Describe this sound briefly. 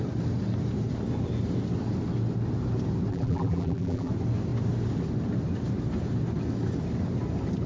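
Escalator running: a steady, even low mechanical hum and rumble of the moving steps and drive, with a few faint clicks.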